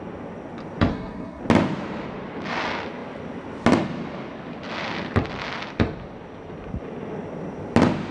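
Aerial fireworks shells bursting in a series of about eight sharp bangs, irregularly spaced, with short hissing swells in between.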